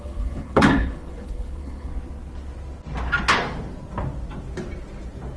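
Sharp knocks and clicks of the Samsung dryer's panels and fittings being handled during disassembly: a loud knock about half a second in, another about three seconds in, with lighter clicks between them.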